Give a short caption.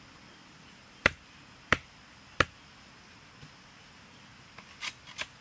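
A blade chopping wild bamboo shoots.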